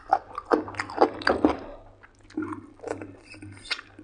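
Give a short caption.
Close-up eating sounds of a man chewing and biting roast chicken drumstick meat off the bone, in irregular bursts of wet chewing and sharp clicks.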